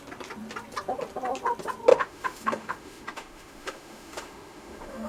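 Domestic chickens clucking in short, quick notes, busiest from about one to three seconds in.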